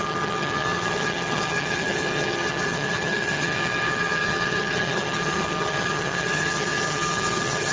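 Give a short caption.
CNC nesting router machining a wood panel: the spindle makes a steady high whine of several tones over a loud, even rush of cutting and dust-extraction noise.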